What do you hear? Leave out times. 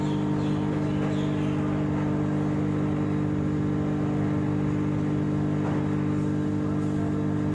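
Hot air rework gun's blower running with a steady hum while its nozzle heats the edge of a phone's screen to loosen the display adhesive.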